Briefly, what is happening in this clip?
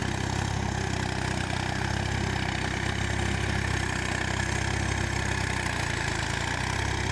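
Tractor diesel engine running steadily as the tractor churns through a flooded paddy field on cage wheels, growing louder as it comes closer.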